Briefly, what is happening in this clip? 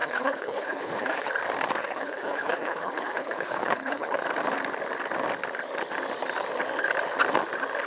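Battery-powered Plarail toy train heard up close from on board: its small motor and gearbox running steadily with a whirring rattle as the wheels roll along plastic track.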